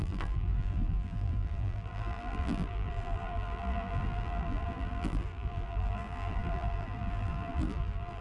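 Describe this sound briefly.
Wind rushing over a handlebar-mounted action camera and tyre rumble from a road bike on Roval Rapide CLX50 carbon wheels riding at about 33 km/h, with a steady whirring tone through it. A few sharp ticks from bumps in the road surface.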